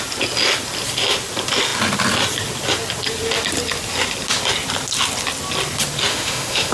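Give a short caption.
Close-miked chewing and crunching of a battered, deep-fried onion ring, faint, with irregular crisp crunches.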